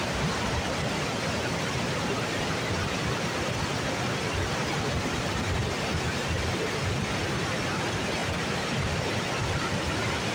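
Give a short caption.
Swollen mountain river rushing over rocks in whitewater rapids: a steady, unbroken water noise.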